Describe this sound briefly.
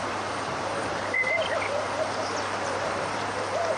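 Waterhole ambience.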